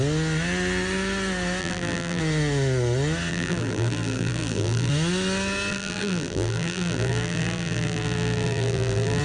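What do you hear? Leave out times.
Chainsaw cutting into the base of a mesquite trunk at full throttle, its engine pitch sagging for long stretches as the chain bites into the wood and climbing back as it eases. Several times the throttle drops for a moment and the engine revs straight back up.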